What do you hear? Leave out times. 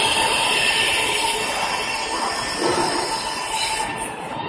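Factory machinery running steadily: a continuous hiss with a faint steady whine under it.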